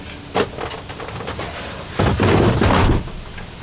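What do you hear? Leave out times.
Irregular knocks, taps and clatter of hand tools and a shower pan being handled and shifted.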